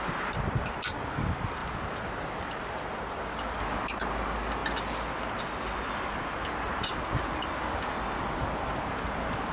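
Ratchet wrench clicking as wheel bolts are run in, with a few sharper metallic clicks about a second, four seconds and seven seconds in, over a steady low hum.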